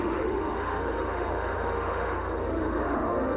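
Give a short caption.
High-pressure drain jetting machine running steadily, a loud constant drone with a faint steady whine, as its jet hose works through a blocked drain chamber.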